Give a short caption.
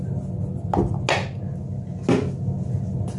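Three short clicks and taps from handling a plastic concealer tube, over a steady low hum.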